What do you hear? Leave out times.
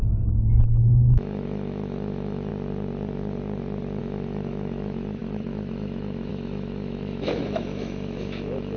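Motorcycle engine running steadily at low revs, heard from the rider's seat.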